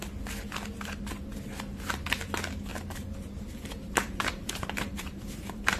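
A tarot card deck shuffled by hand. Quiet, irregular clicks and flicks of cards sliding against each other, several a second.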